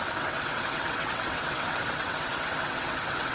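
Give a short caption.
Pigeon peas in coconut milk bubbling at a steady boil in a pan: an even, unbroken simmering hiss.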